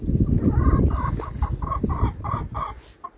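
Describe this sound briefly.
Chickens clucking.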